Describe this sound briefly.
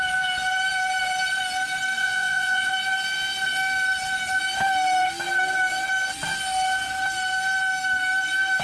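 Angle grinder running with a loud, steady high-pitched whine, grinding down bodywork on a car door.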